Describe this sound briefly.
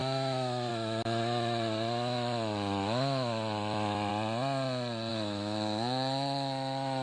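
Tuned-up New West 588 two-stroke chainsaw cutting into a hard, heavy tree trunk at high revs, its pitch wavering under load.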